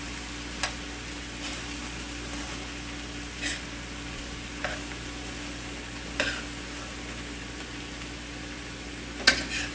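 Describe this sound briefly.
Metal spoon stirring ground beef and vegetables in a stainless steel frying pan, with irregular clinks and scrapes against the pan over a steady sizzle.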